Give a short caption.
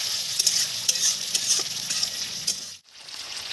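Onions, tomato and greens sizzling in hot oil in an aluminium wok, with a metal spatula scraping and clicking against the pan as they are stirred.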